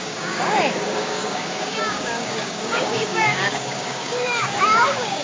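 Indistinct voices of onlookers with short, rising and falling calls, over a steady rush of running water.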